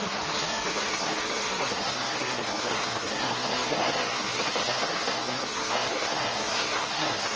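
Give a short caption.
A Jeep driving through a shallow river: a steady wash of water splashing and churning around the wheels.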